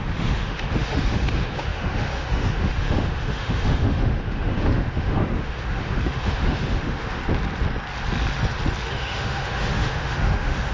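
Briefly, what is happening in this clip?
Wind rushing over the microphone of a racing bicycle's onboard camera at speed: a loud, steady rush with a faint steady hum under it.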